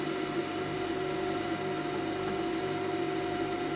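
Steady faint hum and hiss, with a thin steady whine, from a running desoldering station while its heated gun tip sits on a circuit-board solder joint, melting the solder before the vacuum is triggered.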